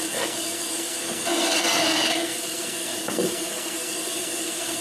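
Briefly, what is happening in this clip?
Wood lathe spinning an elm egg while a hand-held turning chisel cuts into it in several short scraping passes.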